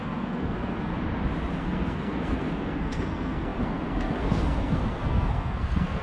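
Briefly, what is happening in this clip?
Wind buffeting the microphone, a heavy, gusty rumble, over a steady outdoor background of passing road traffic.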